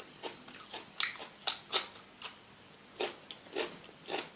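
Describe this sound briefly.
Close-miked eating by hand: wet chewing and mouth clicks, with fingers working rice and fish curry on a steel plate.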